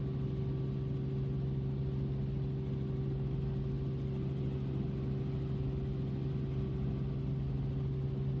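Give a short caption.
Helicopter engine and rotor running in flight with a steady, even drone.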